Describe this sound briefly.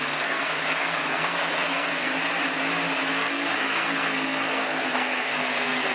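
Engine of a competition pulling vehicle running hard under load on a pull.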